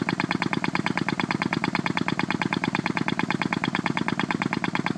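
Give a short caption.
A 65 mm prototype pneumatic ground-piercing tool (impact mole) hammering at a fast, steady, even rate as it runs on air through its hose.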